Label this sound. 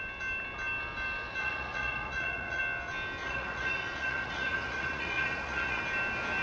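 crossing bell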